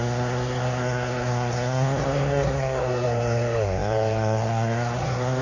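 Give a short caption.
Stihl 070 two-stroke chainsaw running at full throttle while ripping lengthwise through a log.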